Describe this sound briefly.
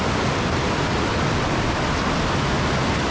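Steady rush of water from a strong, fast-flowing stream.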